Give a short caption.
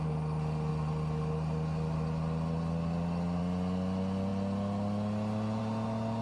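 Yamaha MT-09 Tracer's three-cylinder engine running through an Akrapovič titanium exhaust under way.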